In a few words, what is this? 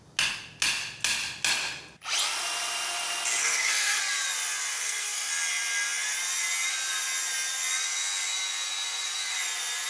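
angle grinder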